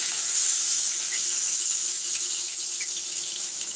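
Fish frying in hot oil in a kadai, a steady high hiss, with a few light clicks of a spatula.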